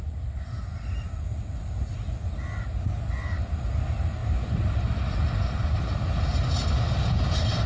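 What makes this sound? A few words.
freight train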